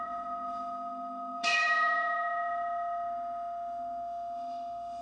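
Buddhist standing bowl bell (kin) struck once, about one and a half seconds in, ringing with several clear steady tones that fade slowly, over the still-sounding ring of the previous strike. It is struck to close the chanted liturgy.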